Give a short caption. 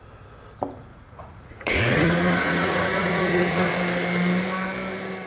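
Two knocks as a wooden bow rocker is set on the bench.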